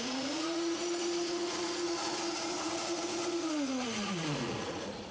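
KitchenAid Pro Line blender blending a thick white bean dip. The motor's whine rises to speed in the first second and holds steady. Over the last two seconds it falls in pitch and dies away as the blender is switched off.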